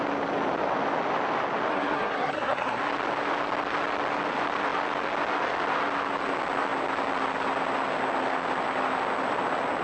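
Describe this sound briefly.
Flyzone Switch RC plane's electric motor and propeller running steadily in flight, heard from on board as a steady hum under loud wind rush over the microphone.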